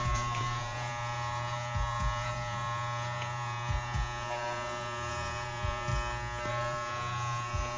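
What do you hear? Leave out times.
Corded electric pet clipper running with a steady buzz while clipping a miniature schnauzer's coat.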